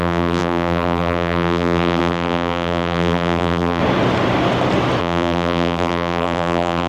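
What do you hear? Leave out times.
Steady traffic noise from a multi-lane expressway: a continuous wash of tyre and engine sound from many vehicles passing.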